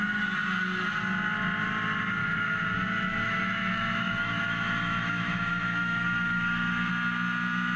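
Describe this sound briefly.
Race car engine heard from inside the stripped, roll-caged cockpit, running hard at high revs.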